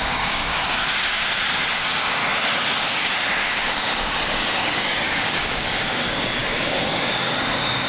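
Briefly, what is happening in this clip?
Turbofan engines of a three-engined business jet idling while it stands on the taxiway: a steady rush with a thin high turbine whine over it.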